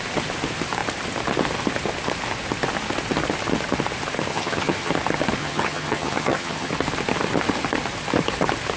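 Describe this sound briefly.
Downpour of rain falling on the broad leaves of trees and undergrowth: a dense, steady patter, with many individual drops tapping distinctly close by.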